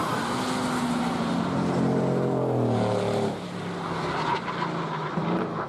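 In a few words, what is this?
race traffic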